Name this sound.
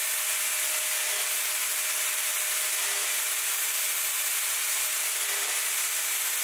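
table saw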